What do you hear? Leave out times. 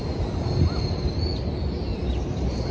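City park ambience.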